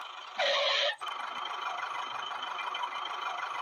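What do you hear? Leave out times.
Small electric motor of a toy tractor running steadily with a whirring drone.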